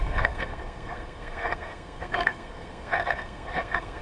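Footsteps swishing through leafy forest undergrowth with gear rustling: about five soft, unevenly spaced steps.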